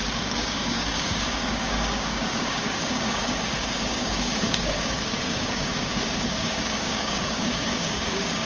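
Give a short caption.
Hand-held red Bengal light (Weco Zauber Lichter) burning with a steady hiss and sizzle as it throws off sparks.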